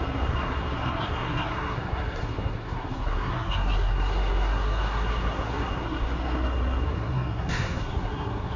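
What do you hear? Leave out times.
Motorcycle engine running at low speed in dense traffic, with other motorbikes and trucks around.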